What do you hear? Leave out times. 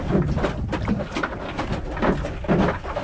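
Small waves lapping and slapping irregularly against the hull of a drifting boat, with short knocks and gurgles over a low wind rumble.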